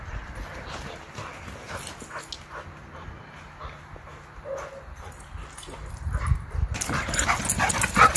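Dogs at play, with small dog vocal sounds and quick scuffling. It is faint and scattered at first, then abruptly closer and louder from about seven seconds in, as two dogs chase past.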